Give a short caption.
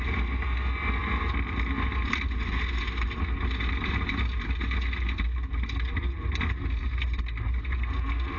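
Rally car's engine driven hard, heard from inside the caged cabin, with revs climbing and dropping as the car accelerates and slows along a stage, over a constant low drone of road and mechanical noise.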